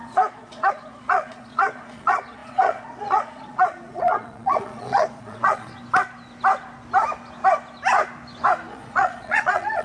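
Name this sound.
dog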